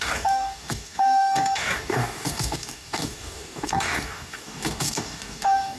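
Keys jangling and clicking in a truck's ignition, with the dashboard warning chime beeping in short, uneven bursts and a few sharp clicks. The engine does not crank: the truck's battery is dead and the jump starter is not bringing it back.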